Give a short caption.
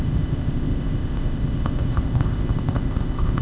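Typing on a computer keyboard: light key clicks in two spells.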